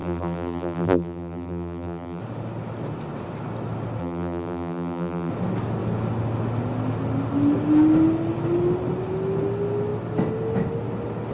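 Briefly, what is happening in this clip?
Kintetsu 8600 series electric train (field phase control) standing at a station with a steady low hum.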